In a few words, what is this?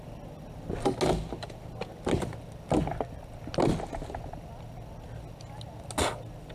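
knocks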